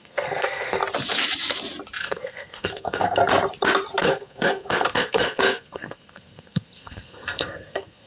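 Ground pastel powder hissing softly as it slides out of a tilted coffee grinder, then the grinder body being knocked by hand in a quick run of about a dozen sharp taps, about four a second, to shake out the last of the powder, followed by a few scattered taps.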